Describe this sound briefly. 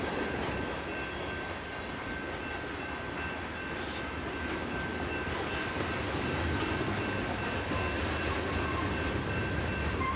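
Freight cars (tank cars, covered hoppers and boxcars) rolling past at speed: a loud, steady rumble of steel wheels on rail, with a thin steady high whine over it.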